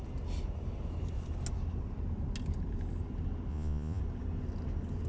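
Steady low rumble of a truck's engine and tyres heard from inside the cab while driving, with a few faint clicks.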